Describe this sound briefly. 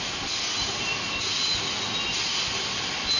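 A 3-8mm automatic wire mesh welding machine running.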